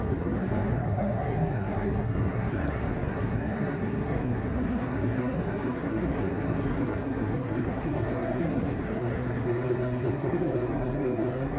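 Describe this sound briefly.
Rubber-tyred metro train running through a tunnel, heard from inside the front of the train. The running noise is steady.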